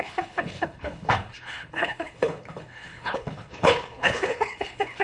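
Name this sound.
puppy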